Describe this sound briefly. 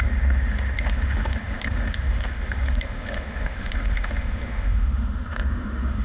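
Aprilia SR 150 scooter engine running steadily while riding, under heavy wind rumble on the camera microphone, with scattered sharp ticks throughout.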